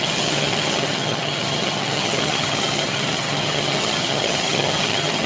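Airbus EC135 twin-turbine rescue helicopter running on the ground with its main rotor turning: a steady high turbine whine over a low, rapid rotor beat.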